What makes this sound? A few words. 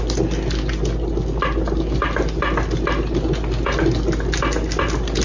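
cheese grater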